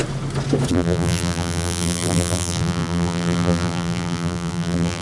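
A boat engine idling with a steady low hum, with light clicks and a brief hiss a little over one and a half seconds in.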